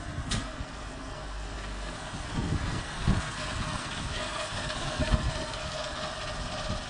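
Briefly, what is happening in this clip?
Steady machinery running at a dissolved air flotation wastewater unit, its pumps humming over churning aerated water in the flotation tank.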